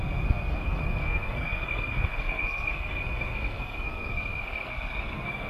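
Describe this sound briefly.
Fighter jet engine rumble from a distance, swelling and fading unevenly, over a steady high whine.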